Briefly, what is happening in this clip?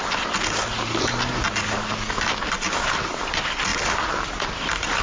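Cross-country skis swishing and scraping over groomed snow in the set track.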